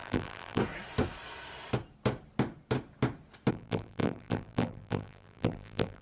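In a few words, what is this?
hammer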